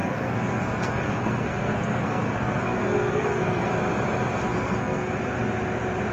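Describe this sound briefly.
Floating crane machinery running under load during coal loading: a steady din of engine and winch noise with a low hum and a faint whine that wavers in pitch.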